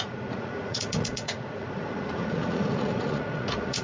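Three-burner motorhome gas hob's spark igniter clicking rapidly as a burner knob is pressed in and turned to light the gas. The clicks come in short runs of about ten a second: one at the start, another about a second in, and a third beginning near the end.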